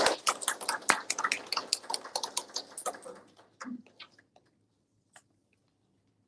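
Applause from a small audience of hand claps, dense at first and thinning out over about four seconds until it stops, followed by a few faint stray clicks.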